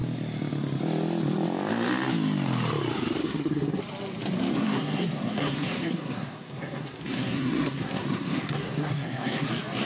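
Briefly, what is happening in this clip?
Enduro motorcycle engines revving in short bursts, rising and falling in pitch, as the bikes are ridden over log and tyre obstacles, with knocks and crowd chatter around them.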